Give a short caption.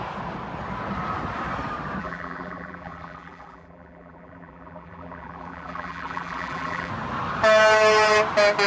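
Semi-trucks passing close by at highway speed and sounding their air horns.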